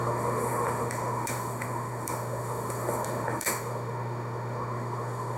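A steady mechanical hum with a handful of sharp clicks over it, the loudest a little before three and a half seconds in.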